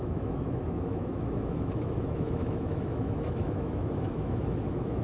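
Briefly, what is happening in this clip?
Steady low rumble of a tunnel car wash heard from inside a pickup's closed cab, with a faint patter of water spray hitting the windshield.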